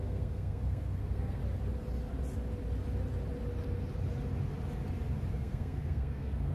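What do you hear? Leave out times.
Steady low rumble on the open deck of a moving harbour ferry: the vessel's engine drone and rushing water, with wind buffeting the microphone.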